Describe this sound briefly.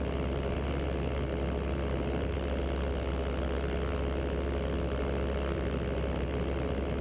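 Paramotor engine and propeller running steadily in flight, heard close up, holding one even pitch throughout.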